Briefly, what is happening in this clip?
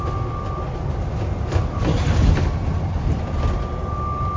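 Inside an Alexander Dennis Enviro400 MMC double-decker bus on the move.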